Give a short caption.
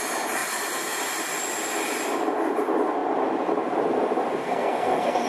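Class 142 Pacer diesel multiple unit running into the platform: a steady noise of engine and wheels.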